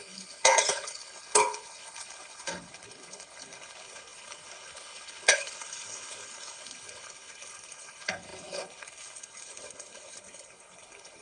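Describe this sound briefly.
Syrup-soaked baklava sizzling in its pan.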